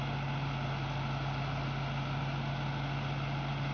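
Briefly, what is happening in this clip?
Tractor-driven rice thresher running steadily while it threshes, a constant mechanical drone with a strong low hum. The tractor engine and the thresher's drum and blower run together as it blows out rice straw.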